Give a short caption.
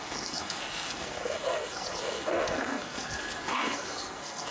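Boxer puppies yelping and whimpering in four short calls, one falling in pitch.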